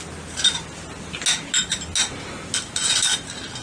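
A few light clinks and taps from a drinking glass of coffee being handled, spaced irregularly, with a short cluster of them near the end.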